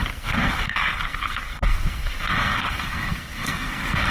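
Handling noise on a chest-worn action camera: jacket fabric rustling and rubbing against the microphone in irregular bursts, with a sharp click about a second in.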